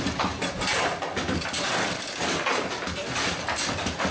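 Table football in play: rods sliding and clacking in their bearings and the ball knocking against the figures and walls. Behind it runs a continuous clatter of many other tables in play in the hall.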